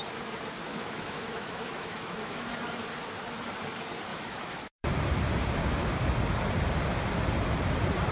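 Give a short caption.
Steady rushing hiss of water cascading down a tiered waterfall into a pool.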